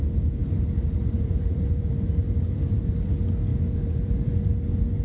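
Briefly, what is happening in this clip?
Steady cabin noise inside a jet airliner descending to land: a loud, even rumble of engines and airflow, with a faint steady hum above it.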